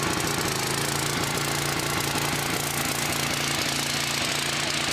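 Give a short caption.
Troy-Bilt portable generator's gasoline engine running steadily, supplying a 240 V submersible well pump.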